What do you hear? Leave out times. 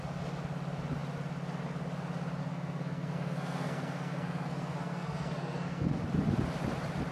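Low, steady throbbing drone of a passing cargo ship's engine, over the wash of choppy water and wind.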